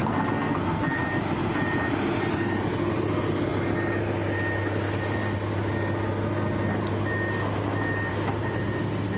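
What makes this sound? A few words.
excavator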